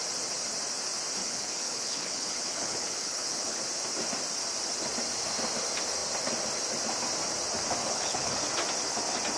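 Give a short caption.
Insects shrilling in a steady high-pitched drone.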